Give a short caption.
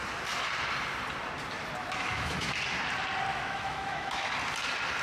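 Ice hockey play in an indoor rink: skate blades scraping the ice under a steady din, with several sharp stick-and-puck clacks, and low spectator chatter.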